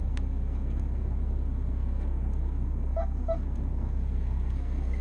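Fishing boat's engine running with a steady low rumble, with two short chirps a little after three seconds in.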